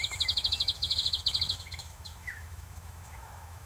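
A small bird's rapid, high-pitched trill of evenly spaced notes that stops about two seconds in, followed by a few single chirps.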